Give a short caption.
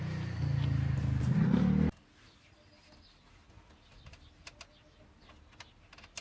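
A car engine running.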